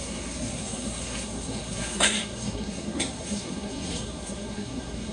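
Kitchen clatter of things handled on a counter: one sharp knock about two seconds in and a few lighter clicks after it, over a steady low hum.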